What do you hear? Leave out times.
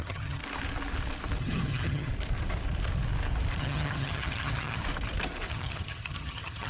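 Mountain bike rolling over a rough, rocky trail: tyres crunching over gravel and loose rock with small clicks and rattles.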